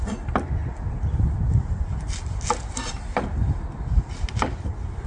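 Kitchen knife cutting a red onion on a cutting board, the blade striking the board in irregular knocks, over a low rumble of wind on the microphone.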